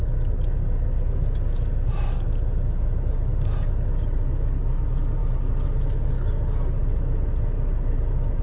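Steel tire chains clinking and jangling as they are handled and fitted around a truck tire, with irregular metallic clicks over a steady low rumble.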